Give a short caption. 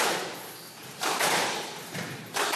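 A squash rally.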